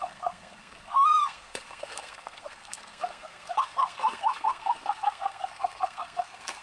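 Shallow rocky stream trickling and splashing as someone wades and gropes among the stones, with a few sharp clicks. Over it an unidentified animal calls: one rising call about half a second in, then from about halfway a fast run of short notes, about five a second.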